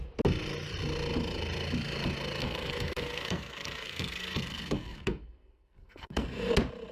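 Hammers driving nails into pine roof boards: a quick run of blows at the start, a few more near the end, with close rustling of clothing against the microphone in between.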